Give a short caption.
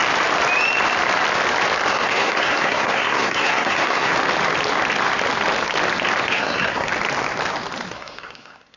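Theatre audience applauding steadily after the performance.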